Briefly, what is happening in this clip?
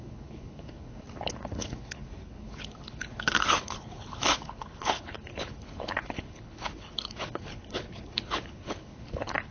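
Close-miked eating of sauce-coated noodles and sliced chili peppers.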